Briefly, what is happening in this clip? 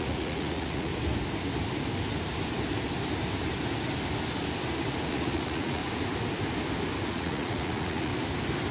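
Waterfall of several cascades pouring over a rock cliff into a pool.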